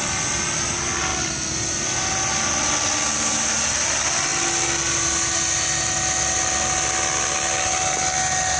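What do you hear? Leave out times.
Blade 500 electric RC helicopter flying 3D aerobatics.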